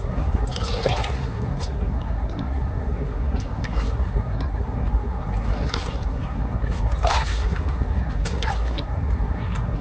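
Small waves lapping and splashing at the lake's edge close to the microphone, over a steady low rumble. There are a few sharper splashes near the start and again around seven seconds in.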